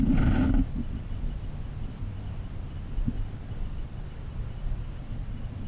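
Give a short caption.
Low, uneven rumble of handling and wind noise on the camera microphone, broken by a few brief bumps.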